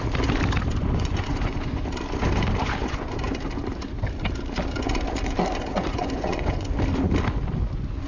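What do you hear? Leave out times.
Mountain bike ridden fast down a dry dirt trail: wind buffeting the rider-mounted camera's microphone, with tyres crunching over dirt and the bike rattling over bumps.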